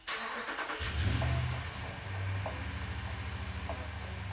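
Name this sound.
truck engine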